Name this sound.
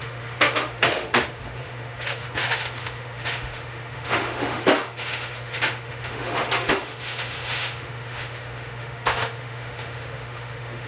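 kitchen clatter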